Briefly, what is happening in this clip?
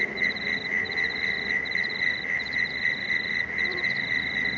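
Frogs calling in a continuous chorus.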